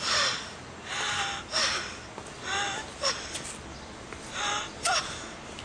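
A woman sobbing: gasping breaths about once a second, each carrying a short, broken, whimpering cry.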